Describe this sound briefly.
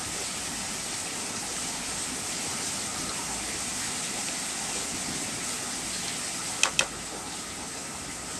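Metal spoon stirring thin rice-flour batter in a bowl.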